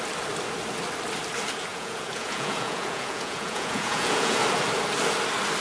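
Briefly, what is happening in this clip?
Ocean surf washing up a shallow beach.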